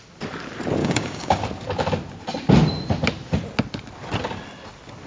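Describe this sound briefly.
A canvas swag being unrolled and pitched: rustling and handling of heavy canvas, with scattered clicks and knocks from its frame poles.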